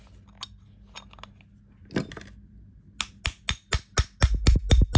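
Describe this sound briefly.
Light metal-on-metal hammer taps on a punch through the body of a seized Starrett No. 657 magnetic dial-gauge stand, driving out the stuck magnet. A few scattered clinks.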